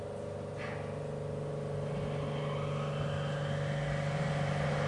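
Rubber-tyred Nippori-Toneri Liner car running, heard from inside the car: a steady electric drive hum over tyre noise on the concrete guideway, growing gradually louder.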